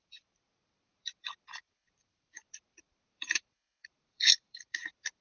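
Trading cards being handled: a scatter of short, sharp rustles and clicks, irregularly spaced, the loudest a little over a second before the end.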